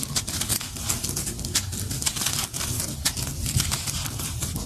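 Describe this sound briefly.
Dusty charcoal lump crumbled by hand: dense, gritty crackling as small pieces and powder break off and fall, over a steady low rumble.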